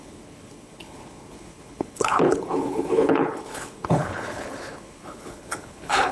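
A wooden spoon scrapes melted cheese out of a plastic container, and the gooey cheese falls into a bowl of broth. The sounds come in a cluster from about two seconds in, with a few more near the end.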